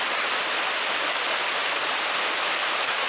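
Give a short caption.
Shallow rocky creek running steadily over stones and small riffles.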